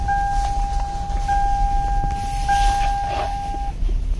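A 2003 Toyota Camry's dashboard warning chime sounds just after the ignition is switched on with the engine off. It is a steady high tone that repeats in roughly one-second pulses with short breaks, and it stops near the end.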